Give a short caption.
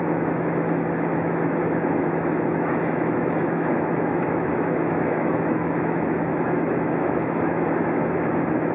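Airbus A320 cabin noise in flight: a steady rush of engine and airflow noise with a constant low hum underneath.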